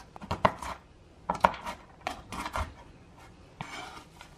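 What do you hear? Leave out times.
All-steel chef's knife chopping almonds on a wooden cutting board: irregular sharp knocks of the blade through the nuts onto the board.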